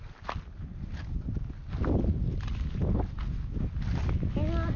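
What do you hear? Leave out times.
Footsteps crunching over dry, stony ground while walking, with repeated gusts of wind buffeting the microphone.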